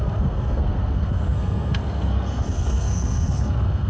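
Steady low rumble of a fishing boat's engine and wind, running evenly throughout, with a single faint click about two seconds in.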